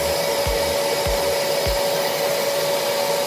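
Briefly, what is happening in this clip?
Würth SEG 10-2 spray-extraction vacuum cleaner running with a steady motor whine and rushing suction noise as its upholstery nozzle is drawn over a wet fabric seat.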